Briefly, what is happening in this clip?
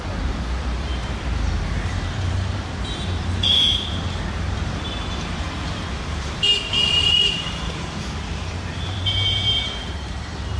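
Busy city street traffic rumbling steadily.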